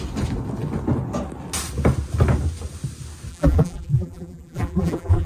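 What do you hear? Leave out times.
Cats' paws thudding and pattering irregularly on tatami and a wooden floor as the cats chase each other at full speed, with a few sharper knocks.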